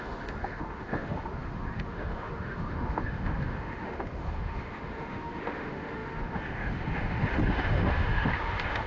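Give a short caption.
Wind buffeting the microphone over water lapping against a fishing kayak's hull, with a few faint ticks.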